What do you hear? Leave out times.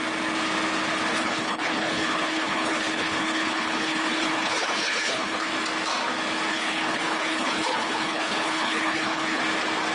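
Diesel engine of a Caterpillar 330C hydraulic excavator running steadily with a constant hum while its demolition jaw crunches into a concrete bridge deck, with scattered sharp cracks of breaking concrete.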